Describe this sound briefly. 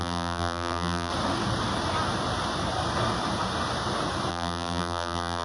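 Steady rush of river water pouring over a log crossing, with the diesel engine of a Komatsu excavator running as it wades through the river.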